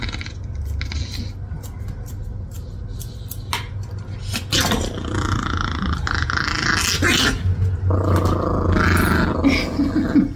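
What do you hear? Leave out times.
Grooming scissors snipping a Yorkie Biewer puppy's head fur.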